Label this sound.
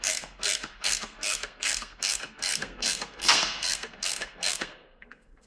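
ratchet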